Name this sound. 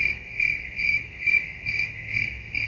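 cricket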